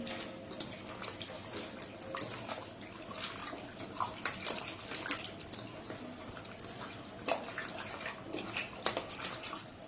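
Wet squelching and squishing of raw mutton pieces being mixed by hand with yogurt in a stainless steel bowl, a run of many small irregular squishes.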